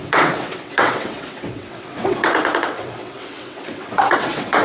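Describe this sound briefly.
Table tennis ball clicking off bats and the table in rallies: a quick, irregular run of sharp ticks, broken by short pauses between points.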